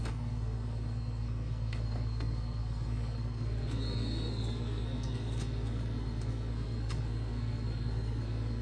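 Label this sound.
printer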